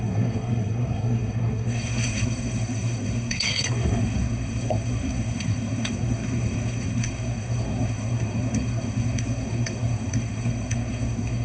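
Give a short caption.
A fork whisking and clinking against a glass bowl of egg-and-cream batter.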